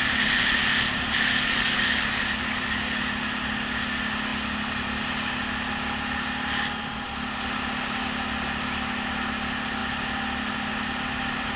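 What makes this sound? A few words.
ATV engine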